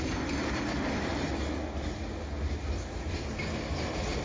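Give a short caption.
Freight train of tank cars and covered hopper cars rolling past at close range: a steady rumble of steel wheels, with a constant run of clicks and clatter as the wheels cross the rail joints.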